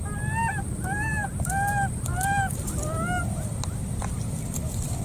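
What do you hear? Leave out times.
Baby macaque calling: a few single short cries.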